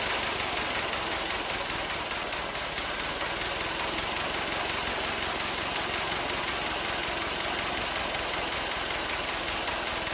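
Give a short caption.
1914 White five-ton truck engine being started by hand crank.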